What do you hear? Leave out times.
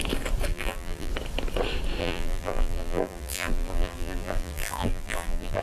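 Close-up eating sounds of biting into and chewing a cocoa-dusted pastry roll, with irregular sharp mouth clicks and smacks.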